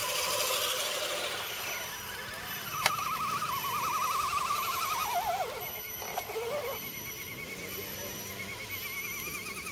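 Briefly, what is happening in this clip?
Electric motors and gearboxes of scale RC crawler trucks whining through mud and water.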